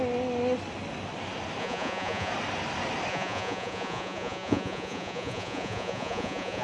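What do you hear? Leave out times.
Busy street ambience.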